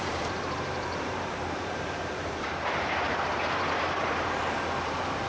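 Steady low background hum of traffic, with a louder rolling, rumbling vehicle noise passing from about two and a half seconds in.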